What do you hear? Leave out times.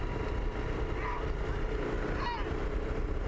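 Steady rumble of a moving vehicle's engine and wind on the microphone.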